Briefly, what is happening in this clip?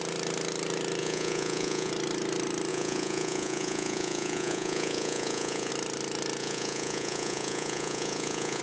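Small engine on a building site running steadily at constant speed, a continuous machine hum that does not stop or change speed.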